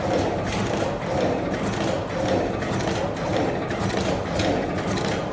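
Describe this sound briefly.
HR-602 automatic double-end wire crimping machine running, its mechanism clacking in a fast, even rhythm over a steady mechanical hum.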